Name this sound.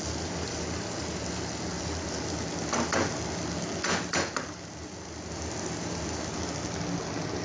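spatula and pan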